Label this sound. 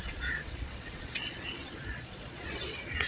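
bird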